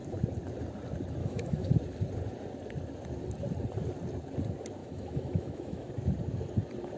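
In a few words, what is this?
wind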